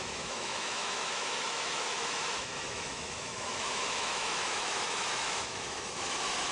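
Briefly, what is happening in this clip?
High-pressure gas and crude-oil vapour blasting from a leak in a buried oil pipeline through a hole in the ground: a loud, steady rushing hiss that dips briefly in level several times.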